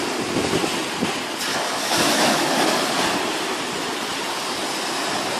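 Steady outdoor rushing noise, swelling a little about two seconds in and easing again.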